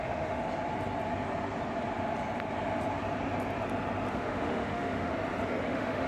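Five coupled Indian Railways WAG-7 electric locomotives moving slowly past, running with a steady hum and a steady whine from their traction motors and cooling blowers.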